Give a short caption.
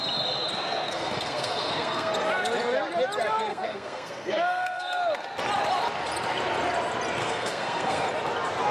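Basketball game in a gym: a ball dribbling on the hardwood floor and sneakers squeaking, under a steady din of players' and spectators' voices echoing in the hall.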